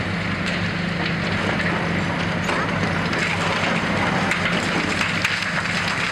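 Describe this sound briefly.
Long-reach demolition excavator's hydraulic grab crunching into a concrete building. Concrete and rubble crack and clatter nonstop over the machine's steady engine drone.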